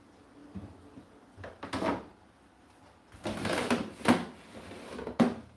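Hollow plastic knocks and clatter from a condenser tumble dryer's lint filter and water-container drawer being handled, with a sliding scrape partway through as the drawer comes out. The sharpest click comes near the end.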